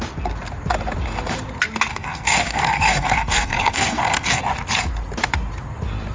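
Hand ice scraper shaving a block of ice for a shaved-ice treat: a run of rough scraping strokes, about three a second, loudest from about two and a half to five seconds in, with scattered sharp clicks around them.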